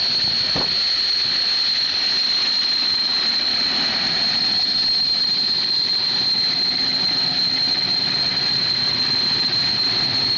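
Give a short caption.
Regional train of n-Wagen (Silberling) coaches passing close by, with loud running noise and a steady high-pitched squeal held throughout.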